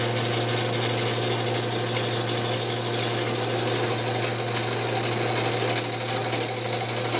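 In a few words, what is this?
wood lathe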